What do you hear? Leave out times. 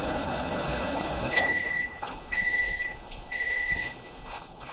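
Microwave oven running with a steady hum.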